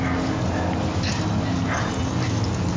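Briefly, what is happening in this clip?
Two small dogs, a chiweenie among them, play-wrestling and making low growling and whimpering noises.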